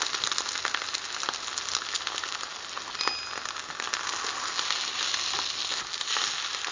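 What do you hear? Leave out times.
Beaten egg sizzling in a nonstick frying pan while a cheese rolled omelette cooks, with small clicks and scrapes of a silicone spatula and chopsticks against the pan.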